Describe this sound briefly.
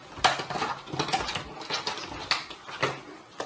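A cat squeezing and scrambling through a cat flap.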